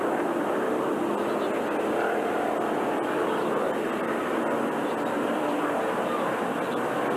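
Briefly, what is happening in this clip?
A field of NASCAR Winston Cup V8 stock cars running together at reduced pace under caution: a steady, loud drone of many engines whose pitch shifts slowly as the cars circle.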